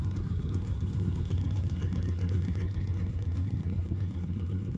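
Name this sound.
truck engine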